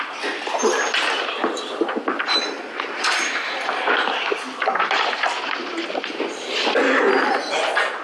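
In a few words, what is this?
applause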